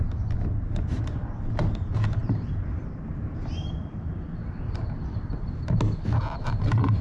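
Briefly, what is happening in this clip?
Handling noise from a plastic electrical junction box being closed up: scattered clicks and knocks as the wired faceplate, with its socket and switch, is pressed into place.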